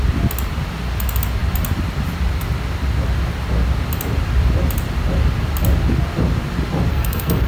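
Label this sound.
chess pieces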